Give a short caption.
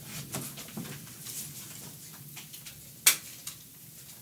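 Handling noise while a webcam recording setup is rearranged.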